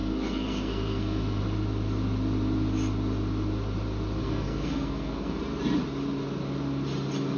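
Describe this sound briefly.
Pencil sketching on paper: scattered short, faint scratching strokes. Over them.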